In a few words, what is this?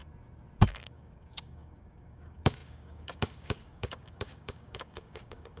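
keyboard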